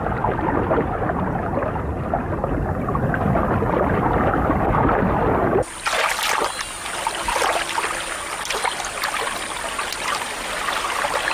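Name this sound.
water splashing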